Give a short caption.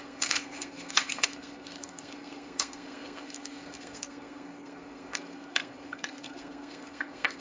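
Knife cutting and trimming a crisp baked waffle sheet in a metal baking tray: sharp clicks and scrapes of the blade against the crust and tray.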